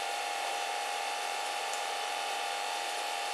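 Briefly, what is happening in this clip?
Steady machine hum made of many fixed tones, unchanging throughout, with a few faint clicks.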